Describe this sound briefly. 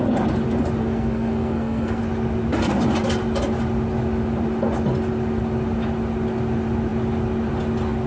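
Scrap metal clanking and scraping as pieces are pulled and shifted in a scrap pile.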